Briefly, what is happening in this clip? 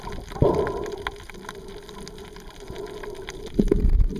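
Water heard from underwater.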